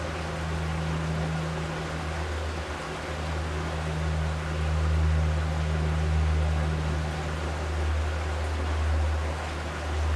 永豐圳, Xindian Dist., New Taipei City - Irrigation waterway
Stream and Birds, Irrigation waterway, Aircraft flying through
Zoom H4n + Rode NT4